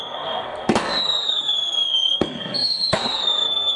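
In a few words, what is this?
firework cake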